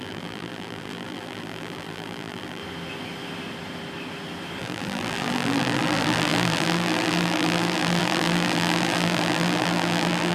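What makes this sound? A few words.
excavator engine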